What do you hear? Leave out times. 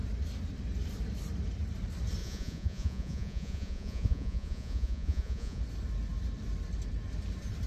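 Freight cars of a manifest train rolling slowly past: a steady low rumble of wheels on rail.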